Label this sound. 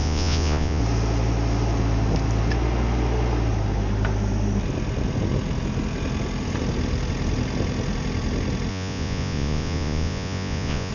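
excavator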